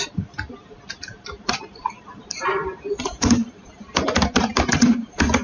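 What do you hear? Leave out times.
Computer keyboard typing: irregular keystrokes.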